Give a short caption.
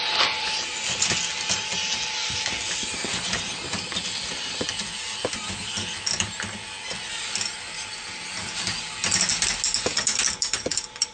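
K'nex ball machine running: its single motor and lifts give a steady whirring and ratcheting.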